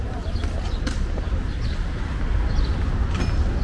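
Outdoor city street ambience: a steady low rumble with faint distant voices and a few light taps.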